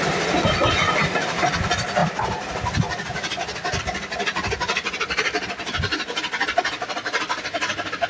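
Coaches of a steam-hauled passenger train passing and drawing away, their wheels clattering on the track in a rapid run of clicks over a rushing noise that fades steadily as the train recedes. It cuts off abruptly near the end.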